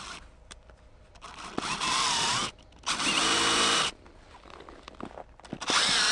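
Cordless impact driver driving a house bolt into lake ice, run in three bursts about a second long, the last one held and still going at the end. The bolts fail to hold in the ice.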